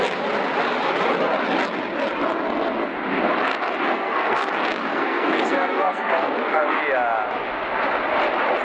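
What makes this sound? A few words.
jet engine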